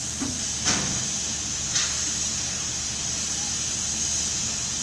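Steady machinery hum with a hiss inside a jib crane's operator cab as the crane slews, with short sharp clicks about a half and one and a half seconds in.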